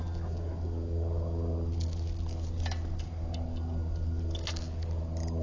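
A crankbait's metal treble hooks and hardware jingling and clicking as the lure is handled by hand, with one sharp click a little over two-thirds of the way through, over a steady low hum.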